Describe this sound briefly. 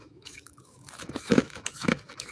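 Close-miked chewing of dry, crisp freezer frost: many irregular crunches and crackles in quick succession.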